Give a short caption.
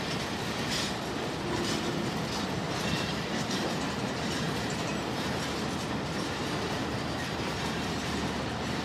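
Pakistan Railways passenger coaches rolling past close by.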